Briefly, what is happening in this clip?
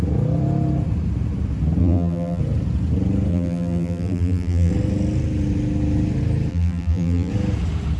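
Engines of lifted off-road trucks running at low speed with a steady low rumble.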